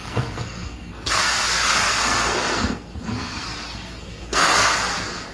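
Two long, hard blasts of breath blown out, the first steady and cut off sharply, the second near the end fading away.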